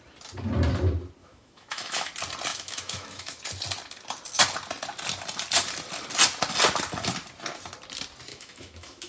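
Foil trading-card pack wrapper crinkling as it is torn open by hand and the cards are slid out, a busy run of crackles and rustles for several seconds.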